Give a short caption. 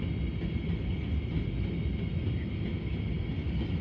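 Covered hopper cars of a freight grain train rolling past.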